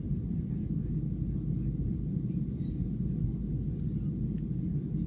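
Steady low rumble of a Boeing 737-300's CFM56-3 engines and the airflow over the airframe, heard inside the cabin from a seat over the wing.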